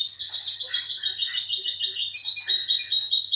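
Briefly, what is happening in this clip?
Newly caught European goldfinch singing: a rapid, unbroken twittering run of short high notes.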